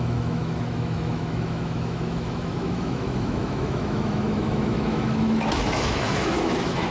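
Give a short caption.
Front-end loader garbage truck's diesel engine running under hydraulic load as its forks raise a dumpster over the cab.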